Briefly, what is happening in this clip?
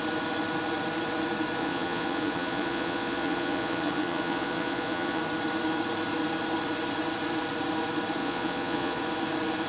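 Airbrush spraying paint over a steady motor hum with a thin high whine from the airbrush compressor and spray booth running.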